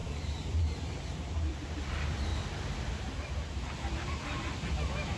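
A flock of American flamingos calling, a chatter of short goose-like honks from many birds at once, over a low rumble.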